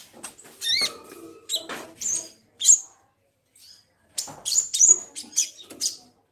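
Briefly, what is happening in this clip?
Sunbird (kolibri ninja) singing: quick runs of high, thin chirps and twitters, with short pauses between the runs.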